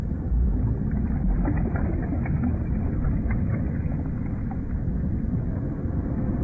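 Small sea ripples lapping and sloshing at the water's surface right at the microphone, a low steady wash with scattered light droplet ticks in the middle.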